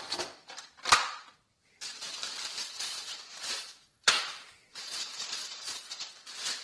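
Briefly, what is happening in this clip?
Rough handling of sandwich ingredients and their plastic packaging: crinkling and rustling in bursts.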